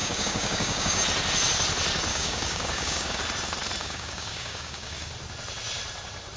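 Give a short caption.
Boeing CH-47 Chinook HC.2 tandem-rotor helicopter flying low past: rapid chop of its two rotors with a high, steady whine from its twin turboshaft engines.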